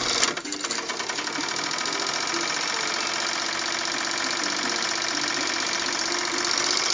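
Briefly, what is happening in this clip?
Jensen 75 model steam engine running at speed, a rapid, even mechanical chatter from its piston and flywheel as it drives a small generator.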